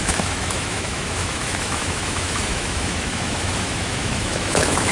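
Freezing rain falling steadily on icy leaf litter and bare branches: an even, fine hiss. A footstep crunches on the frozen leaves near the end.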